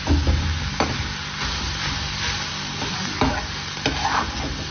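Red amaranth leaves sizzling as they fry in a kadhai while a spatula stirs and scrapes them, with a few sharp clicks of the spatula against the pan.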